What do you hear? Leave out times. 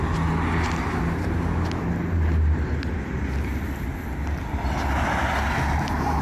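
Street traffic.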